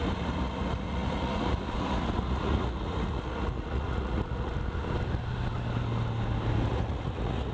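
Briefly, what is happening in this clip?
Motorcycle engine running under way, its pitch rising and falling several times with throttle and gear changes, over a steady rush of noise.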